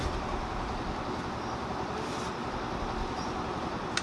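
Fresh milk poured in a steady stream from a steel bucket into a steel measuring jug, a continuous rushing splash as the jug fills to the brim.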